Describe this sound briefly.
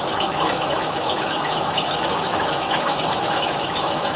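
Steady, unbroken rushing of running water, even in level throughout.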